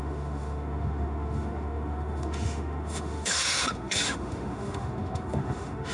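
A man coughs twice, about two thirds of the way through: one strong cough followed by a smaller one. Under it runs the steady low rumble of the car's cabin.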